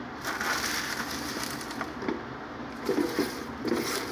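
Fresh baby spinach leaves rustling and crunching as they are handled and stuffed down into a plastic blender jar by hand, with a few soft knocks about three seconds in.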